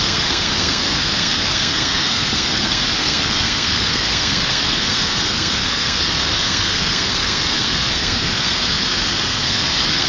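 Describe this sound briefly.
Steady rush of river water pouring over a low sloping concrete weir and churning below it, an even hiss with no breaks.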